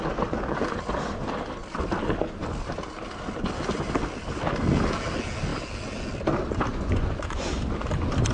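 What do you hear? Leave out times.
Mountain bike ridden fast down a rough trail: tyres rumbling over dirt and rock, with the chain and frame rattling.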